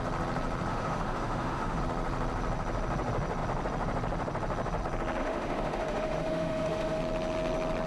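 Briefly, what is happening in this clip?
Steady, loud drone of a helicopter heard from inside the cabin.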